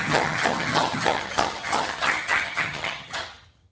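Audience applauding at the end of a lecture, many hands clapping; the applause fades out near the end and then cuts off abruptly.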